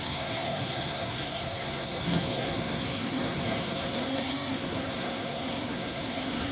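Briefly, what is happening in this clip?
Wravor 1200 Profi NB sawmill cutting line running, with saws cutting wood over a steady machine hum and conveyor noise.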